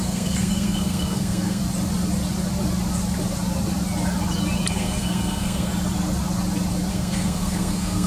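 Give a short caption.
A steady low mechanical hum, with faint short bird calls now and then.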